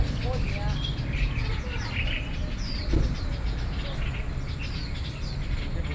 蘇澳鎮北濱公園, Yilan County - in the Park
in the Park, Traffic Sound, Birdsong sound
Yilan County, Taiwan, 28 July 2014, 15:48